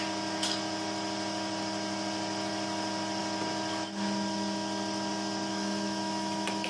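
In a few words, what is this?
handsaw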